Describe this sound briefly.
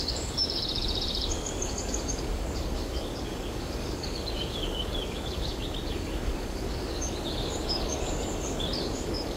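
Birds chirping and whistling, with a few short rapid trills, over a steady low background rumble of outdoor ambience.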